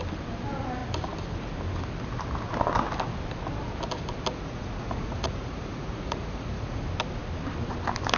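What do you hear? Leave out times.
Clear plastic trading-card binder sleeves being handled: scattered small clicks and crinkles.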